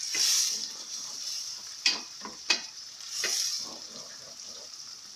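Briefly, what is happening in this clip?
Chopped onions frying in hot butter in a steel pan, stirred with a wooden spatula. A steady sizzling hiss runs under frequent light clicks and scrapes of the spatula on the pan, and it swells louder several times as the onions are turned.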